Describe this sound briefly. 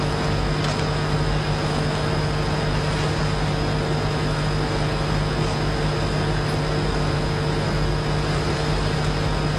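Steady electrical hum with several fixed tones, under an even hiss, unchanging throughout.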